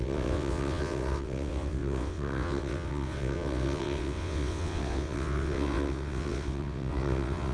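Several side-by-side UTV race engines running together on a dirt track, their overlapping engine notes repeatedly rising and falling as the drivers get on and off the throttle, over a steady low rumble.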